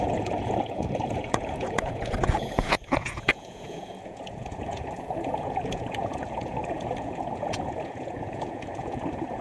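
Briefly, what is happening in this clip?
Scuba diver breathing through a Beuchat regulator underwater: exhaled air bubbling and gurgling, muffled.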